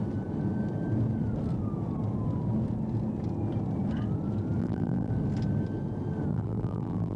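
Police cruiser's siren on a slow wail, rising, holding and falling twice, heard faintly over loud engine, tyre and wind noise inside the patrol car as it drives at speed.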